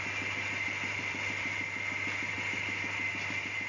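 Small engine idling steadily with an even, fast beat, and a constant high-pitched tone over it.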